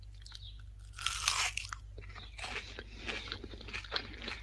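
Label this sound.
chewing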